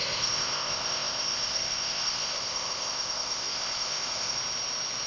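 Festool Domino joiner running with a steady high-pitched whine over the rush of its dust extraction, cutting slots for floating tenons in oak.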